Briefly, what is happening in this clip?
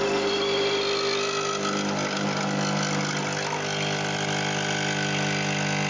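A few clicks and knocks.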